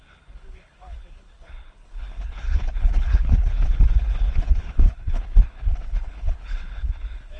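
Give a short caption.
Wind rumbling over a body-worn camera's microphone while the wearer sprints.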